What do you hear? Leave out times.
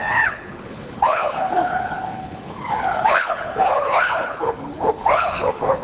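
Chimpanzees calling and shrieking almost without pause, several voices overlapping.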